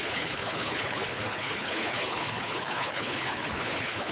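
Steady rush of flowing river water, an even noise with no break.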